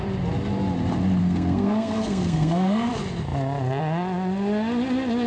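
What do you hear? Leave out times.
Autocross buggy engine racing on a dirt track, revving hard, its pitch climbing and dropping over and over with gear changes and throttle.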